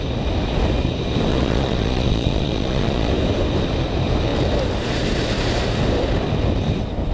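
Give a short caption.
Yamaha MT-09 three-cylinder motorcycle being ridden, its engine running under loud, steady wind noise buffeting the microphone.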